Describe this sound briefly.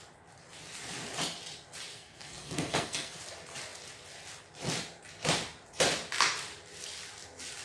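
Packing tape being cut and pulled off a parcel and its black plastic wrapping being opened, in an irregular run of rips, crackles and rustles.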